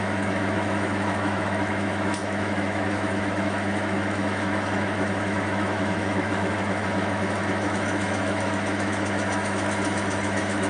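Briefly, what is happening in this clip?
Small metal lathe running steadily at about 450 RPM, its motor and gearing giving an even hum, while a high-speed-steel tool takes a fine cut on an aluminium die-grinder nose.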